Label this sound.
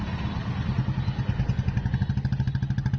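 vehicle engine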